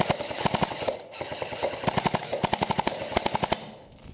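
Airsoft rifles firing a string of rapid full-auto bursts with short gaps between them; the firing stops near the end.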